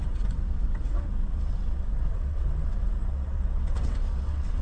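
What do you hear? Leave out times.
Semi-truck engine running steadily at low revs as the tractor-trailer is backed up to the loading dock.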